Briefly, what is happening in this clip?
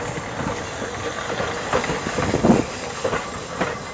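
Narrow-gauge Fairlie-type steam locomotive moving slowly past at close range, its wheels clicking over rail joints and pointwork, with a steam hiss.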